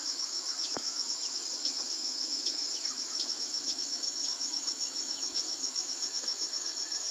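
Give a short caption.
Insects chirring in a steady, high, rapidly pulsing drone.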